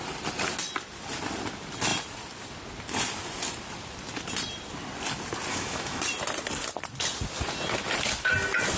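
Footsteps pushing through dense bamboo undergrowth: irregular sharp snaps of breaking twigs and canes over the rustle of leaves brushing past.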